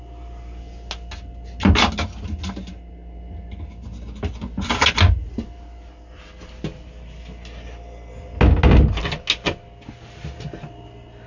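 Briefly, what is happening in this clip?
Campervan cupboard, oven and fridge doors and fittings being opened and closed by hand.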